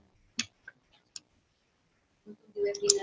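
A few faint, sharp clicks and a soft low thump during a pause in a quiet room, followed near the end by faint mouth and voice sounds as speech starts again.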